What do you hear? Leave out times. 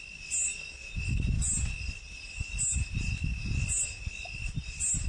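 Night insects.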